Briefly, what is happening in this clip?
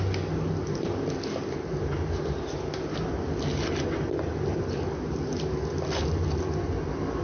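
Boiled potatoes being mashed with a metal fork in a plastic bowl.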